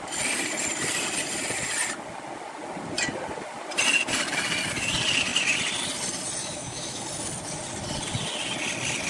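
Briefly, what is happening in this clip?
Large wood lathe running with a steady hum while a long-handled gouge cuts the spinning red wood blank, the scraping of the cut coming and going in several passes.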